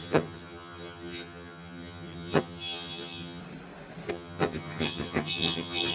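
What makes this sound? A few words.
knife chopping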